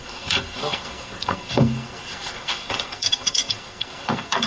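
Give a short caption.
Scattered light metallic clicks, taps and scrapes as a length of metal L-track is held against a van wall panel and its first screws are started by hand.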